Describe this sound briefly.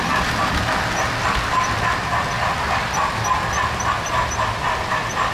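Model railway train running along the track, heard from on board: a steady electric whine with a fast rattling rhythm from the wheels on the rails.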